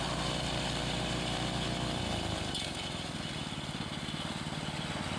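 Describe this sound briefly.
Honda HSS928 two-stage snowblower's single-cylinder engine running steadily while it clears and throws heavy wet slush, growing louder as it approaches.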